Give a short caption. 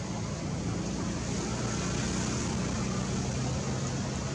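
A steady low hum under a constant hiss, unbroken throughout.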